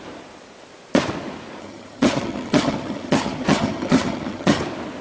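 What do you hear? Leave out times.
Aerial firework shells bursting in a fast sequence.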